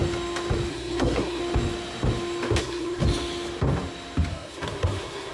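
Footsteps going down a carpeted staircase, about two steps a second, over a steady hum.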